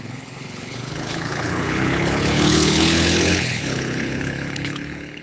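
A motor running and rising in pitch, loudest about two and a half seconds in, then fading away.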